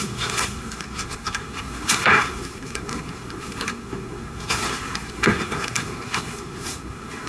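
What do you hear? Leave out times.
Paper junk mail (mailers and envelopes) being handled and sorted: scattered light rustles and taps as pieces are picked up and laid down.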